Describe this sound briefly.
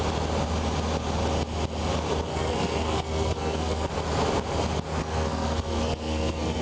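Cessna 172 Skyhawk's piston engine and propeller droning steadily in flight, heard inside the cabin.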